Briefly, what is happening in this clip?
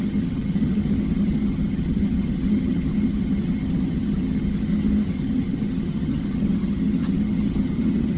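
Boeing 777-300ER cabin noise while taxiing, with the GE90-115B turbofans at idle: a steady low drone and a faint steady whine above it.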